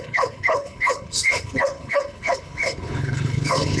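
A dog yelping in quick, high cries, about three a second, each falling in pitch. After about three seconds the cries stop and a low steady rumble sets in, with one more cry near the end.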